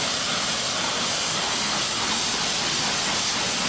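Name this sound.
pressure washer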